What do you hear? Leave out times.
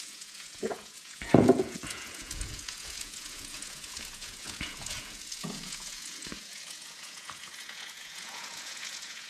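Egg, cheese and spring-onion mixture sizzling in an oiled frying pan, a steady hiss. A few sharp knocks of kitchenware punctuate it.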